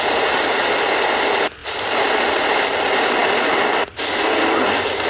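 Shortwave static hiss from a Degen CY-1 portable radio's speaker while it is tuned between stations on shortwave. The hiss cuts out briefly twice, muted as the frequency steps.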